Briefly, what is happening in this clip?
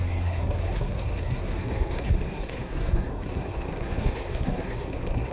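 Mountain bike being ridden over a dirt singletrack: tyre noise and wind on the camera microphone in a steady rumble, with the bike knocking and rattling over bumps several times.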